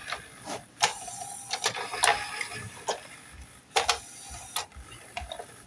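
Denon UDCM-M10E CD changer mechanism changing to the next disc: a small motor whirs quietly under a run of clicks and ticks from its plastic gears and moving parts, with a few sharper clicks about four seconds in.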